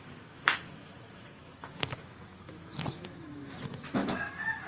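A few sharp clicks and taps of a phone being handled close to its microphone, over faint background sound.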